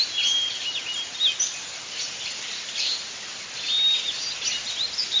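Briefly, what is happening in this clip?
Birds chirping.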